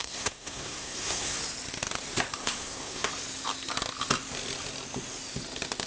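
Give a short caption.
Motorised Lego Technic jumping mechanism running: a steady whir of the electric motor and plastic gears.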